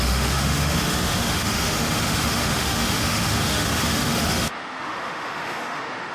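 Loud street traffic noise with a strong low rumble, which cuts off abruptly about four and a half seconds in. A quieter, steady car-cabin road noise follows.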